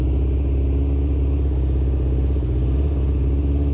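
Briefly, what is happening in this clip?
Motorcycle engine running at low revs as the bike rolls at walking pace. There is a steady low engine note.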